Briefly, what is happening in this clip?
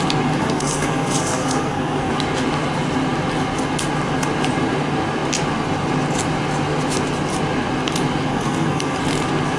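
Origami paper being handled and folded by hand: light rustling and scattered sharp crackles and ticks as the creases are pressed, over a steady hum.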